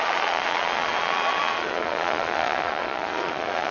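Ballpark crowd: a steady murmur of many voices, with no single call or impact standing out.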